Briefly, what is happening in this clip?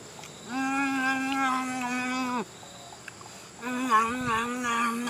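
A man's voice humming drawn-out 'mmm' sounds of enjoyment while eating.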